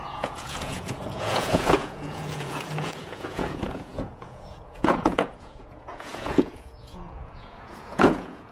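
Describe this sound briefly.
Cardboard packing pieces and plastic wrap rustling and scraping as a boxed camp griddle is unpacked by hand.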